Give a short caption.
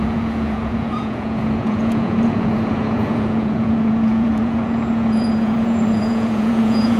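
Scania fire engines' diesel engines running and pulling out.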